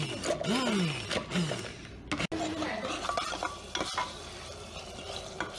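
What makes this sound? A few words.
hand blender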